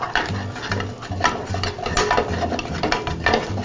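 Spatula stirring thick choux pastry dough in a stainless saucepan as an egg is beaten into it. The dough gives irregular wet scrapes and soft knocks against the pan, with a sharper knock about halfway through.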